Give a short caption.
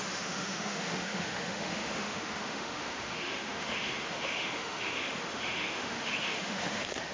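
A small woodland brook babbling steadily, with birds singing over it.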